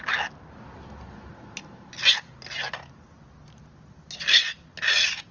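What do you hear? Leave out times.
Steel spoon scraping ground gongura paste out of a stone mortar, in about eight short, separate scrapes.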